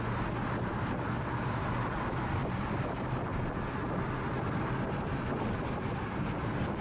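Steady road noise heard from inside a car cruising at highway speed, the tyre and wind noise of the moving car filling the cabin.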